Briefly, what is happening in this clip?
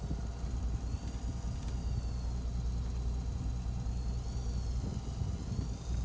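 Fishing boat's engine idling with a steady low hum, with a faint high whine that rises and falls a few times above it.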